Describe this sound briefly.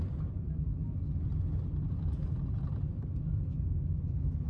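Cabin noise of an Airbus A350-1000 taxiing: a steady low rumble from its Rolls-Royce Trent XWB engines at idle and the airframe rolling along the taxiway.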